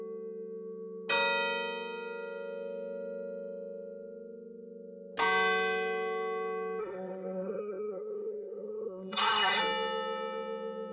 La Ferté Vidam (Eure-et-Loir)
Église St-Nicolas
le Glas